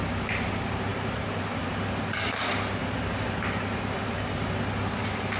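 A steady background hum, with a few brief scrapes and clicks of a knife cutting and peeling papaya; the loudest comes about two seconds in.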